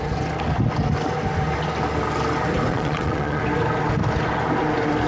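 Outboard motor of a small boat running steadily, with a few wind thumps on the microphone.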